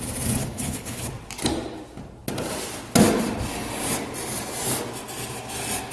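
Utility knife blade slicing through the cardboard of the vent's box, a scratchy scraping in long strokes broken by a few brief pauses as the template is cut out.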